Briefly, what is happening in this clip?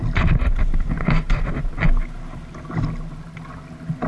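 Water slapping a kayak hull on the open ocean, with wind hitting the action camera's microphone in several sudden loud knocks, over a steady low hum.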